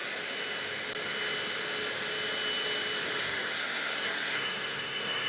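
Hoover Powerdash Pet+ hard floor cleaner running steadily as it scrubs the floor: an even whirring hiss from its suction motor and spinning brushes, with a thin high whine held over it.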